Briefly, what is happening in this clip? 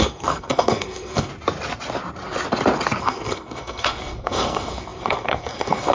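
Fingers handling a cardboard model-locomotive box with a clear plastic window.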